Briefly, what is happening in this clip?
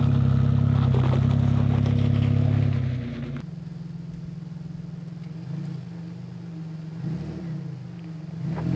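Third-generation Toyota 4Runner's engine running steadily at low revs as the truck crawls over a sandy ledge, heard up close.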